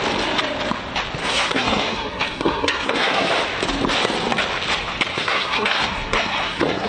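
A loud, dense crackling noise with many sharp clicks in it, under tennis balls struck back and forth by racquets in a rally on a clay court.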